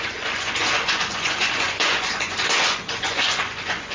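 Hands pulling apart and handling sphagnum moss: a crackly rustle, with two sharp knocks, one about two seconds in and another shortly after.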